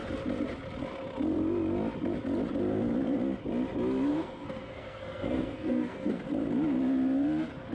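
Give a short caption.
KTM 300 XC-W two-stroke single-cylinder dirt bike engine.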